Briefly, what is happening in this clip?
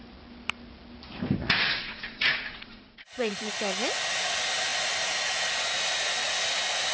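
A few short knocks.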